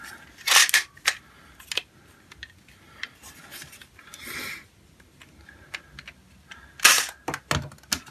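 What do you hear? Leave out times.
Cheap spring-powered foam-dart toy blaster being handled.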